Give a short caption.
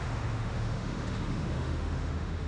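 Steady low rumble of motor vehicle noise, with a few faint clicks.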